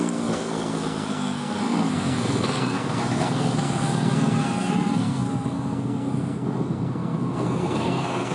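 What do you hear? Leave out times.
Several two-stroke 125 cc underbone racing motorcycles accelerating hard and racing, their engines overlapping. The engines rev up and drop back again and again as the bikes change gear.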